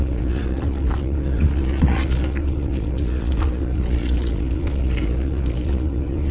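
Fork stirring flour, milk and olive oil in a glass bowl: faint, irregular clicks and scrapes of the fork against the glass, with soft squishing of the wet flour, over a steady low hum.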